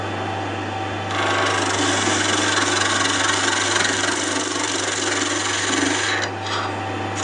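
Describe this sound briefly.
Wood lathe running with a turning chisel cutting a spinning spindle of pale wood. The cut makes a steady hiss that drops out in many short gaps as the tool comes off the wood, over the lathe motor's steady low hum.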